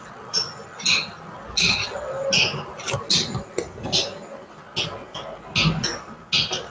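Computer mouse clicking while drafting in CAD software: a string of short, irregular clicks, about two or three a second.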